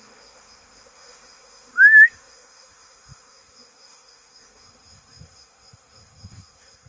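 Honeybees swarming around stacked honey supers, a faint steady buzz. About one and a half seconds in, a single short, loud whistle-like note rises in pitch, and a few soft low thumps follow in the second half.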